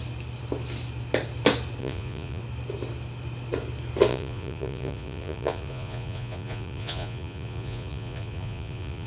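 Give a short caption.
Close-up sounds of drinking a thick milkshake from a plastic cup with a lidded straw: short sips or swallows and clicks and rustles from the plastic cup and straw being handled, scattered irregularly over a steady low hum.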